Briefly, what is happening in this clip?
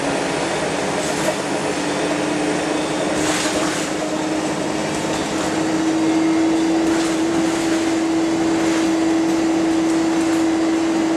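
Wright StreetLite single-deck bus under way, heard from inside the passenger saloon.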